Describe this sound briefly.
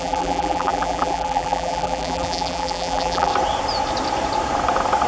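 Outdoor field ambience: a steady insect drone with scattered short chirps and clicks throughout.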